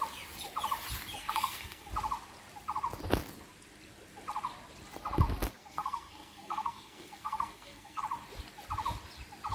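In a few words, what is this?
bird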